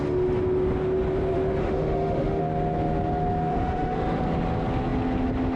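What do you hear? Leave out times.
Boat motor running under way.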